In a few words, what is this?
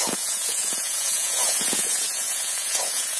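frying food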